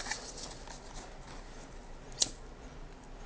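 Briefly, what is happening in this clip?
Hands tying a ribbon bow on a cardstock box: soft rustling of ribbon and paper, with a few small clicks and taps scattered through.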